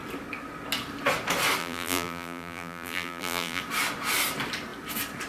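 A person eating rice from a bowl with chopsticks: chewing and mouth sounds mixed with scrapes of the chopsticks against the bowl, short and irregular.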